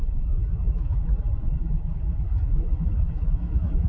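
A truck travelling at a steady speed: a continuous low rumble of engine and road noise, with no revving or gear changes.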